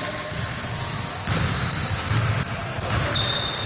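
Basketball bouncing on the court in a game, with repeated short high squeaks of sneakers on the floor.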